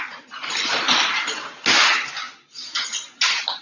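Tape seal being peeled off a plastic toy capsule: a rough tearing rasp lasting about a second, twice, each starting with a sharp plastic click, then a few smaller scratching sounds of fingers on the plastic.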